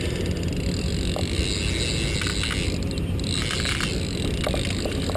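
Steady low outdoor background noise from a small boat on the water, with a few faint scattered clicks and taps, more of them in the second half.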